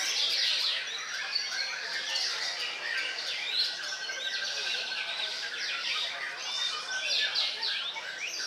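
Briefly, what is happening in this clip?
White-rumped shamas (murai batu) singing: a dense, unbroken stream of fast whistles, trills and chattering phrases from several caged birds at once.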